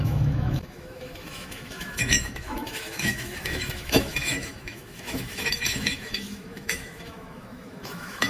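Fried pakoras and a wire mesh strainer clinking and tapping against a ceramic plate as the fritters are set down, in a string of sharp, irregular clinks.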